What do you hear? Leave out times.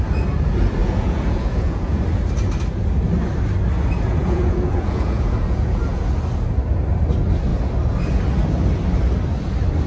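Freight train passing, a steady low rumble with a few faint clicks.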